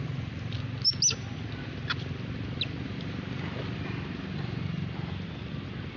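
Two sharp, high-pitched squeaks from a young macaque about a second in, then two fainter short squeaks, over a steady low background hum.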